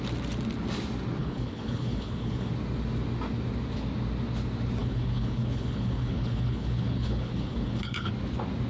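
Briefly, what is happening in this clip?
A steady low mechanical hum of kitchen machinery.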